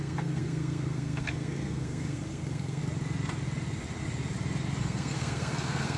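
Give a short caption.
Heavy vehicle engine running steadily, with scattered knocks and clatter.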